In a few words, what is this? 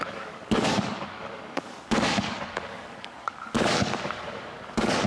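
firework cake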